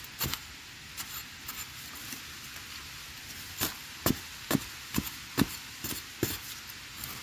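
A small metal digging spade striking and scraping into dry, crumbly soil, with soil being flung aside: a dozen or so short, sharp, irregular scrapes, the strongest run about halfway through.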